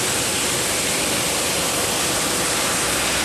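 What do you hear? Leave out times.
SACMI 32-punch compression moulding machine for plastic caps running, an even, steady hiss with faint steady hum tones under it.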